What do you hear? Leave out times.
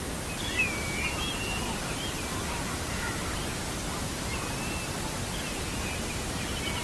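A flock of sandpipers and plovers calling.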